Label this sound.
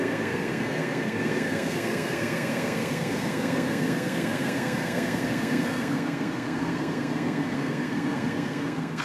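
electric winch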